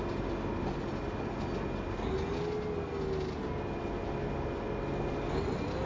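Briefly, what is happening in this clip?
Inside a 1994 TMC RTS transit bus under way: its Detroit Diesel Series 50 engine and Allison VR-731 transmission running over a steady road rumble.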